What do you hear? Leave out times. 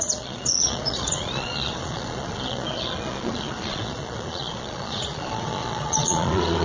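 Caged jilguero (a finch) singing in several bursts of quick, high chirping and twittering notes, with pauses between the phrases.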